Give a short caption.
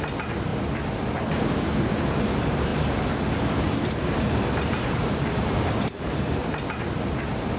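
Steady loud hiss like static, even across all pitches, broken by three short dips in level.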